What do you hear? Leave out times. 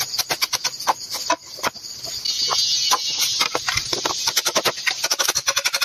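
Green bamboo being cut and worked by hand with a blade: irregular chopping, scraping and knocking of bamboo.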